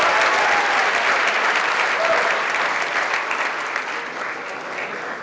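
Large audience applauding: dense clapping that gradually dies away over the last few seconds.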